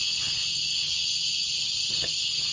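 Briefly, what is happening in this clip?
Steady insect chorus: a shrill, high, continuous buzz made of several tones layered together.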